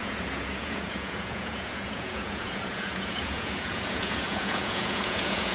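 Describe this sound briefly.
Model trains running on layout track.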